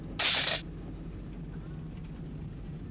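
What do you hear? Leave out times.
Steady low rumble of a car driving, heard from inside the cabin.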